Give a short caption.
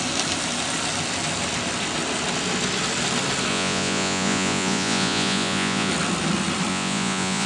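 Model trains running on a layout: the steady whir of small electric locomotive motors and wheels rolling on track, with a few sharp clicks.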